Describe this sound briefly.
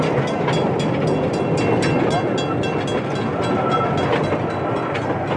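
An open-air passenger train rolling along the track: a steady running rumble.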